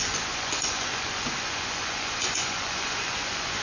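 Two double-clicks of a computer mouse, about a second and a half apart, each a quick pair of sharp clicks.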